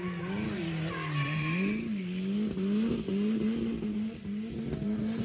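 Drift car's engine held at high revs, its pitch wavering up and down with the throttle, while the tyres spin and squeal through a smoky slide.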